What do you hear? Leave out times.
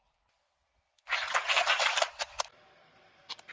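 A car tyre rolling over and crushing soft and crunchy objects: a string of short cracks, crunches, squelches and sharp pops. The pops come from balloons bursting. The segments are split by sudden cuts to silence.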